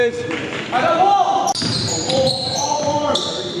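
Sounds of a basketball game in a gym: the ball bouncing, sneakers squeaking on the court, and players calling out.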